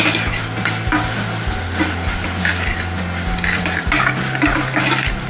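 A metal spoon stirring sautéing kale, pine nuts and raisins in a stainless steel saucepan: irregular scrapes and clinks against the pan over a light sizzle, with a steady low hum beneath.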